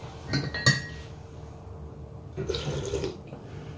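A metal spoon clinks twice against a ceramic cup, the second clink ringing briefly, then a short slurp from the spoon about two and a half seconds in.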